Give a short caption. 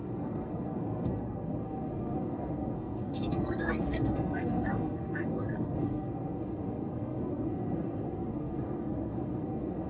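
Steady road and tyre noise heard inside a car cruising at highway speed, a constant low rumble with a faint steady hum.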